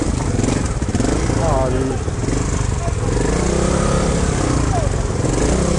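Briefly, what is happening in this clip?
Trials motorcycle engine running at low revs over rocks, the throttle opened and closed in short bursts so the pitch rises and falls.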